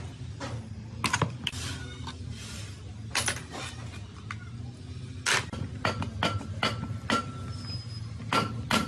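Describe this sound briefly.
Sharp metallic clicks and taps of hand tools and engine parts as a parallel-twin motorcycle engine's crankshaft and pistons are worked out of the crankcase. A few scattered taps come first.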